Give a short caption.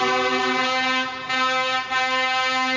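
Truck air horns sounding almost without pause, several steady tones overlapping.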